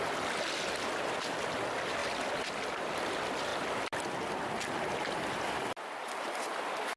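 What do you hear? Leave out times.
Swollen, fast-flowing river water rushing steadily, with wind buffeting the microphone.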